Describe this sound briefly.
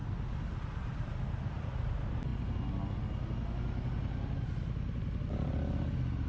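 Motorcycle engine running as the bike rides along, a steady low rumble whose pitch shifts now and then as the throttle changes.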